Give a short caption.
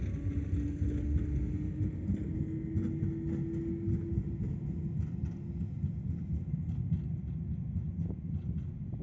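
A tram passing along the track and pulling away.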